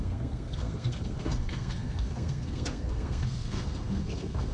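Wind buffeting the microphone on a small fishing boat: a steady low rumble, with scattered knocks and taps.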